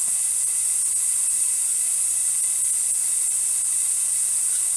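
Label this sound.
background hiss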